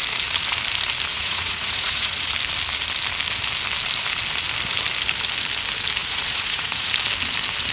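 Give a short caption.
Conecuh smoked sausages sizzling steadily in a cast iron skillet over a campfire, a dense hiss flecked with fine crackling.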